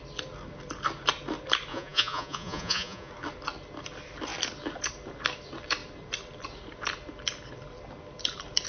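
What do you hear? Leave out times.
Close-miked eating of a bowl of cold noodles: wet chewing, biting and smacking clicks, repeated irregularly.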